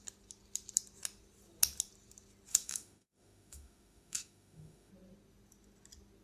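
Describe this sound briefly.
Light, scattered clicks and taps of small steel watchmaker's tools (hand levers and tweezers) against a watch dial and movement as the hands are levered off and set down.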